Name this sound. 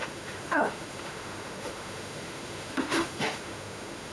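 dog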